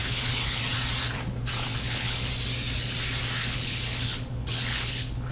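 Baker's Joy aerosol baking spray hissing from the can as it coats cake pans. It sprays in three bursts: one breaking off just over a second in, a long spray of nearly three seconds, and a short last burst near the end.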